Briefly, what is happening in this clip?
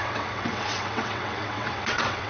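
Scattered light clicks and knocks of hands handling audio cables, plugs and the control knobs of a small amplifier board on a desk.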